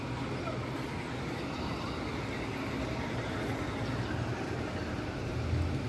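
Steady street traffic noise with a continuous low engine hum.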